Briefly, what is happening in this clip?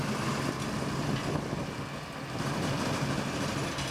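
Rail maintenance-of-way machine's diesel engine running as the machine rolls slowly along the track.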